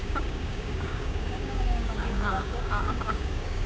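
Car driving slowly, heard from inside the cabin: a steady low rumble of engine and road noise, with faint voices over it.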